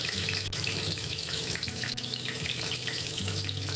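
Crumb-coated chicken fillets shallow-frying in hot oil in a pan, a steady dense sizzle.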